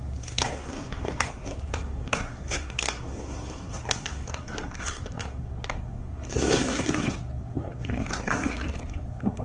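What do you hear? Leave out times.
Close-up eating sounds: small clicks and taps of a plastic cup, its lid and a spoon being handled.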